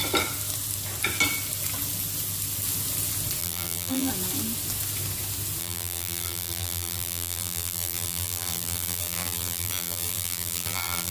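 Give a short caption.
Diced ham and mixed vegetables frying in butter in a nonstick pan, with a steady sizzle while a plastic slotted spatula stirs and scrapes them, tapping the pan now and then.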